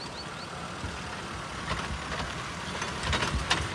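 Maruti Gypsy 4x4's engine running at low revs as it crawls over a muddy ledge, a faint, steady low rumble heard from a distance. A few low knocks near the end.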